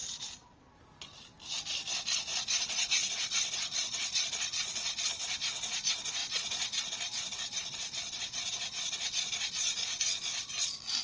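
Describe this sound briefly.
Shun Premier chef's knife being stroked quickly back and forth on the wet 240-grit side of a whetstone, a steady scraping as the edge is reground after the tip repair.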